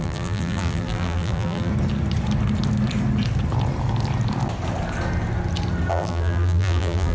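Several kittens chewing and lapping raw minced meat from a plate: a patter of many small wet clicks and smacks. One brief louder sound about five and a half seconds in.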